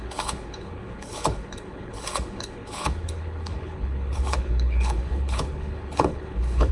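Chef's knife chopping green bell pepper on a thin plastic cutting mat over a wooden board: irregular sharp knife taps, about one to two a second. A low rumble comes in underneath about two and a half seconds in.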